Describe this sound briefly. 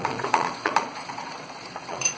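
A spatula stirring and scraping through a cornflour-thickened garlic and spring onion sauce in a hot non-stick frying pan, with repeated short scrapes over a steady sizzle.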